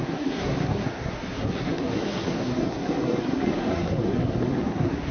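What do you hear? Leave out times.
Black Sea surf breaking steadily on a sandy shore, with wind buffeting the microphone.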